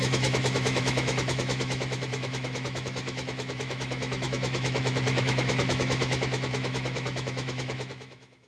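Double Horse 9053 R/C helicopter's electric motors and coaxial rotors running, with a rapid fluttering chop over a steady hum, then winding down and stopping near the end.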